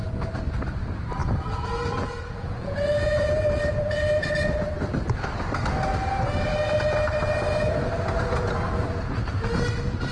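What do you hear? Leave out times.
Miniature steam locomotive whistle blowing a long series of chord-like blasts that change pitch from one blast to the next, over the steady low rumble and clatter of the carriages running on the track.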